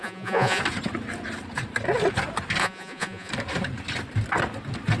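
Rabbits moving about on a wire-mesh hutch floor strewn with greens: scattered light taps and rustles at irregular intervals.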